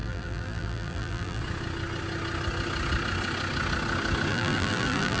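Land Rover Defender 90 Td5's 2.5-litre five-cylinder turbodiesel idling steadily just after starting up, running as it should, growing gradually louder toward the end.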